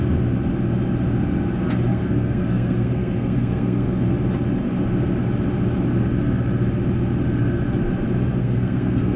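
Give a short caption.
New Holland 7740 tractor's diesel engine running steadily at working speed while it mows pasture with a bush hog rotary cutter, loud and even throughout.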